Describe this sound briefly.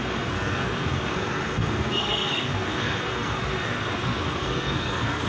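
Arihant vertical key-cutting machine's motor running steadily while a duplicate key is cut.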